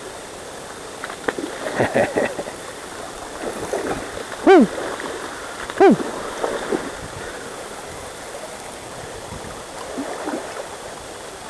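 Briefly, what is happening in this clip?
Steady rush of flowing river water, loud and close to the microphone.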